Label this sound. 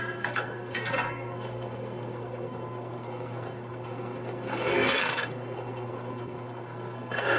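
drill press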